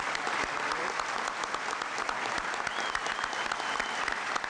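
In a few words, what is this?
applause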